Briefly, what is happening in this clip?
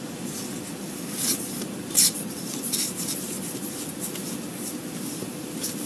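Trading cards being flipped and slid against one another in the hands: a faint run of papery rubs and flicks, with a few sharper flicks, over a low steady hum.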